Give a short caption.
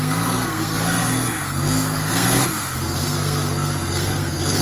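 A Ram 2500's 6.7-litre Cummins turbo-diesel straight-six idling steadily.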